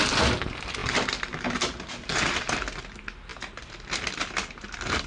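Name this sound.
plastic wrapper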